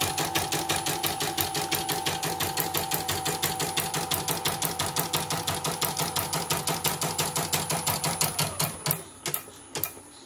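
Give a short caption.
CNY E900 portable embroidery machine stitching a design.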